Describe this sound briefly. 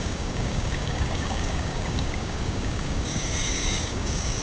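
A scuba diver's regulator breathing underwater, heard through the camera housing.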